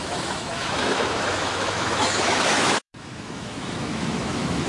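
Small sea waves washing in at the water's edge, the wash swelling for about two seconds. It cuts off abruptly about three seconds in, then comes back as a lower, duller surf noise.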